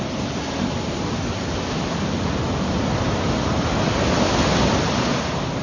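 Caribbean Sea surf breaking and washing up a sandy beach: a steady rush of white water that swells a little about four to five seconds in.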